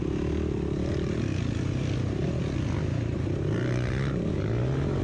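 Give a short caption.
Racing vehicle's engine running hard, heard onboard, its pitch rising and falling again and again as it accelerates and backs off.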